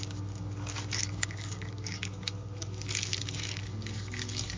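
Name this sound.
plastic bag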